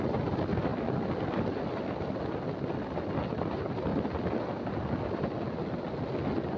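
Steady, loud wind rush buffeting a phone's microphone on a moving motorbike, mixed with the ride's road and engine noise.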